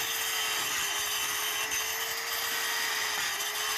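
Handheld electric disc cutter running steadily at speed and cutting through terracotta clay tile: a continuous gritty hiss over the even whine of the motor.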